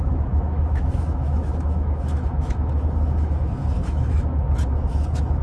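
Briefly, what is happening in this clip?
Steady low rumble of a car's road and engine noise inside the cabin while driving. Scattered light clicks and rustles of plastic parts and cardboard being handled.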